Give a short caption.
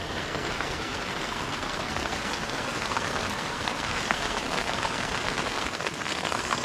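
Steady rain drumming on the tent fly, heard from inside the tent.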